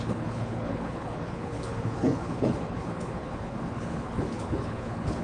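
Tobu Urban Park Line electric train running at speed, heard from the front of the train: a steady rumble with a faint hum, and a couple of short knocks about two seconds in.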